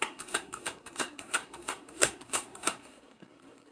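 A deck of tarot cards being shuffled by hand: a faint, quick run of card slaps, about three a second, that stops about three seconds in.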